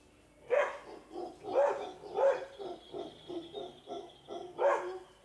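A dog barking about five times, the first about half a second in, up at howler monkeys in the trees. Between the barks the monkeys keep up a rapid, rhythmic pulsing of deep grunting calls, several a second.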